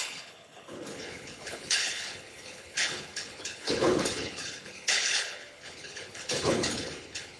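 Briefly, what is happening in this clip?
Steel wheel-rim centre discs clanking and clinking as they are handled and tossed onto a pile of discs, a string of separate ringing metal impacts.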